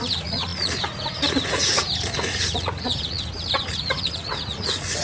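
Chicks peeping continuously: many short, high, falling chirps, several a second, with scattered faint clicks beneath.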